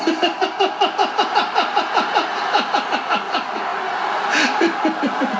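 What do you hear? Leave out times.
A man's long laugh.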